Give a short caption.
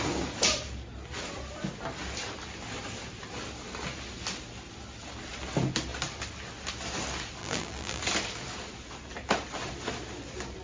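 Plastic bubble wrap rustling and crinkling as it is pulled off a folded metal massage table trolley, with irregular knocks from the frame being handled.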